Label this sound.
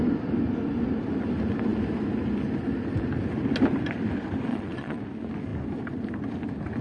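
wind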